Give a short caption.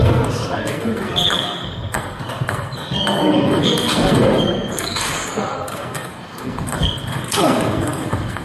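Table tennis balls clicking off bats and tables, irregular sharp taps from more than one table in play, in a sports hall. Indistinct voices and chatter run underneath.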